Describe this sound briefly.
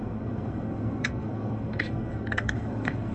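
Road noise inside the cab of a Ram 1500 pickup at highway speed: a steady low hum and tyre rumble.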